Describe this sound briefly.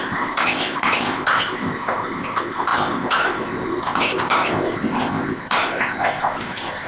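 Two claw hammers driving steel nails into wooden lumber.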